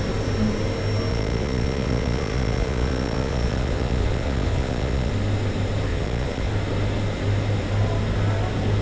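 Cotton candy vending machine running, its spinner head whirring steadily with a low hum while sugar floss winds onto the stick. A faint whine within it stops about three and a half seconds in.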